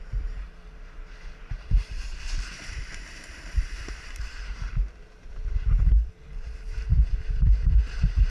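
Snowboard sliding and carving over packed snow with a scraping hiss, strongest in the first half. From about five and a half seconds in, irregular low thumps and wind rumble on the microphone.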